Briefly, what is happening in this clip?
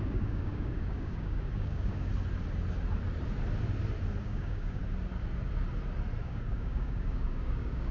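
Busy city avenue traffic: a steady rumble of cars and buses.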